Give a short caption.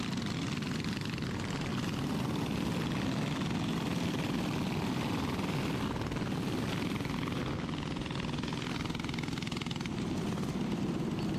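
Mini bike engine running steadily under way, a constant low rumble without pauses.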